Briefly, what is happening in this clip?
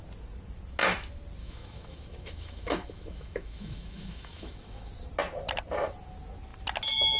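Small nickel-plated brass Gillette safety razor parts being set down and clicked against a wooden workbench, a handful of separate sharp taps.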